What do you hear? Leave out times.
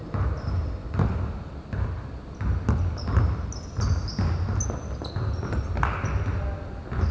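A basketball bouncing repeatedly at an uneven pace, each bounce a sharp thump. Short, high squeaks run between the bounces, typical of basketball shoes on a court floor.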